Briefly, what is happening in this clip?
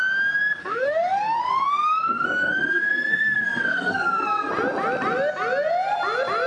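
Fire truck sirens on an emergency response.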